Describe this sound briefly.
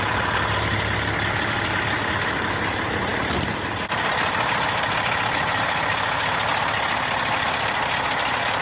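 Caterpillar C-15 ACERT diesel of a 2005 Peterbilt 379 idling steadily.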